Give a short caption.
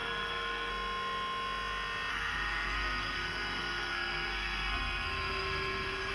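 Ambient drone soundtrack.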